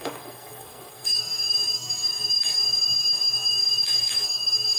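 Small speaker driven by an 8002 class AB amplifier board playing a 16.3 kHz sine test tone. About a second in it comes on as a steady high whistle of several tones, with a few short clicks over it. The speaker isn't quite handling a tone this high.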